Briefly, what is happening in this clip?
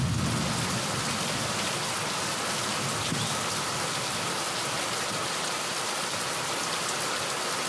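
Heavy rain falling steadily.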